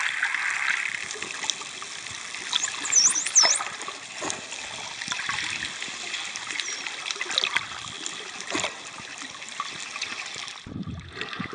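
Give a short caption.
Wild dolphins heard underwater.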